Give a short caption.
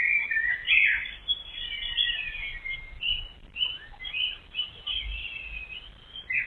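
Small birds chirping and singing in quick, high twittering phrases that overlap.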